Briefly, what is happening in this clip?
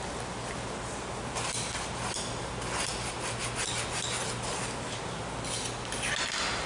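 Small hand file scraping along the edge of stitched leather in short, light strokes, sanding the two layers flush and smooth.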